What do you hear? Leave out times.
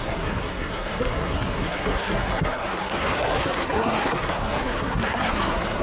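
Shallow seawater sloshing and lapping around a hand net moved through the water, over a steady low rush of wind on the microphone, with a couple of faint knocks.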